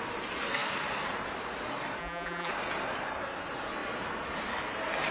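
Ice-rink ambience: a steady noisy hiss of skates scraping on the ice and general arena noise, swelling briefly about half a second in and again near the end.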